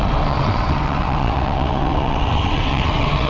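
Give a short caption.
Loud, steady engine noise on an airport apron.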